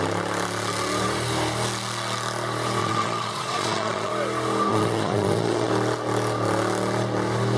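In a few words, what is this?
car engine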